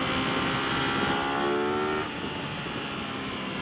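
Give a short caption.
Aprilia RS 660's parallel-twin engine accelerating under throttle, its note climbing in pitch.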